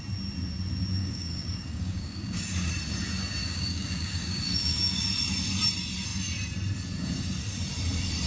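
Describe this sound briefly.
Freight train of empty tank cars rolling past.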